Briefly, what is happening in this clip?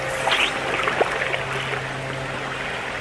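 Shallow river water flowing and trickling over stones, over a steady low hum.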